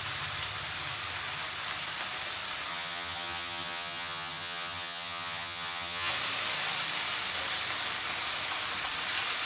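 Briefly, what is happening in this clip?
Beef cubes sizzling as they fry in a nonstick wok and are stirred with a spatula.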